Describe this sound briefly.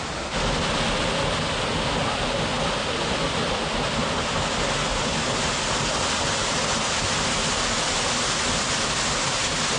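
Waterfall pouring.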